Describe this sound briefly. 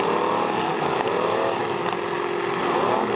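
Several demolition derby cars' engines revving hard and overlapping, their pitches rising and falling as the cars push and ram each other, with a few sharp bangs of cars colliding.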